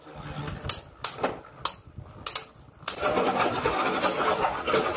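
Beyblade Burst spinning tops battling in a plastic stadium: sharp clicks as they strike each other, then from about three seconds in a continuous fast rattling as they grind and clash at close contact.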